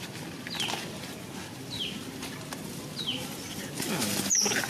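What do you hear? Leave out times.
A bird calling over and over.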